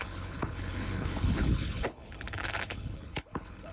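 Consumer aerial fireworks going off: a few sharp bangs spread across the seconds, with a quick run of crackling pops about two and a half seconds in.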